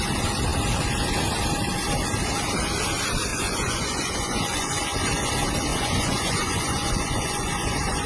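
Steady engine and cabin noise heard from inside an airliner, with a thin steady whine running through it.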